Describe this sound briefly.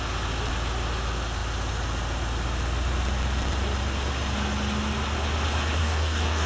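A car driving along a patched asphalt street: a steady low rumble of engine and road noise.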